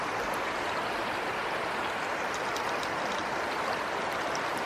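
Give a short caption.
Shallow river water flowing steadily, an even running-water noise.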